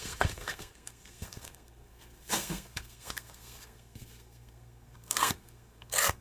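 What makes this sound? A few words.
shrink wrap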